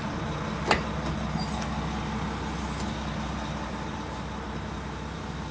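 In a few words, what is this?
bus engine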